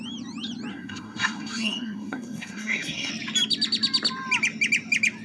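Several songbirds chirping and calling, with whistled notes that slide up and down and a fast run of sharp, repeated chirps about three and a half seconds in. A steady low hum runs underneath.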